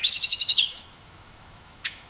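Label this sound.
songbird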